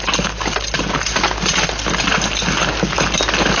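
Footsteps of several people walking over stony, gravelly ground, an irregular run of crunches and knocks that grows louder as they approach.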